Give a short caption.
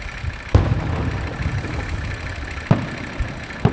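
Aerial firework shells bursting.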